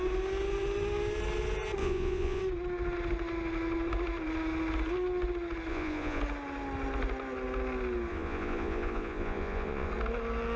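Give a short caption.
Racing superbike's engine at high revs under hard riding.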